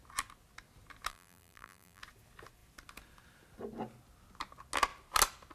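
Scattered light clicks and taps as the rear half of a disassembled Arisaka Type 2 takedown rifle is handled, with a quicker run of sharper clicks about four and a half seconds in.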